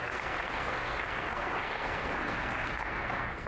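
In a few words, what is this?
applause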